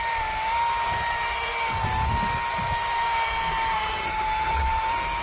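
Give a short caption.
A power tool's motor running at high speed with a steady whine, starting suddenly; its pitch dips briefly several times as it takes load, as when cutting into the palm.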